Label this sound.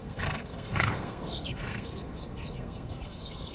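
horse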